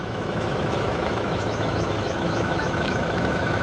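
Steady background hum like a motor running, with a faint steady whistle over it and a quick series of faint high chirps in the middle.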